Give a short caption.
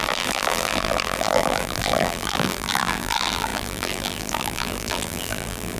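Dog crunching dry kibble from a steel bowl: a run of irregular, crisp crunches and clicks.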